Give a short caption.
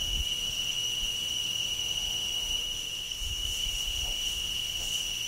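Night insects, crickets, trilling steadily in one high continuous chorus.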